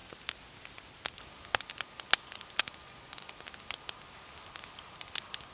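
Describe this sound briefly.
Small wood fire crackling, with irregular sharp snaps and pops.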